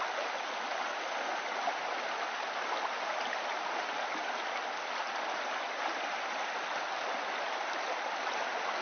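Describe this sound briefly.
Steady rushing of running water, like a stream.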